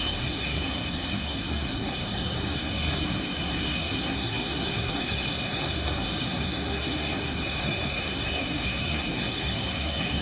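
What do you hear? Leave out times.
Antonov An-124-100's four Progress D-18T turbofan engines running at taxi power as the freighter rolls slowly past: a steady rush of jet noise with a high whine.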